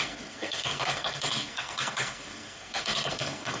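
Typing on a computer keyboard: short runs of keystroke clicks separated by brief pauses.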